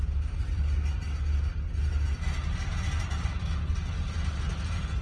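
Steady low drone of the ferry's engines carried through the hull, with a steady hiss over it that stops suddenly near the end.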